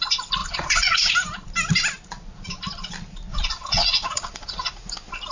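Nut shells being cracked and picked apart by hand, with irregular crackly snapping and shell pieces clicking onto a glass plate, and a couple of soft knocks about one and a half and three and a half seconds in.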